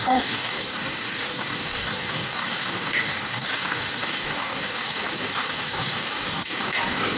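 Metal spoon stirring a pot of pork afritada stew simmering in tomato sauce, giving a few sharp clinks against the metal pot, the loudest about three seconds in and two in quick succession near the end, over a quiet, steady bubbling.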